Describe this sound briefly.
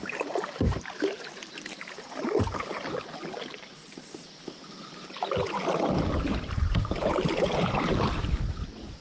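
Plastic kayak being worked through shallow, grassy water: irregular knocks of the paddle and gear against the hollow hull, with bursts of splashing and grass rustling along the sides.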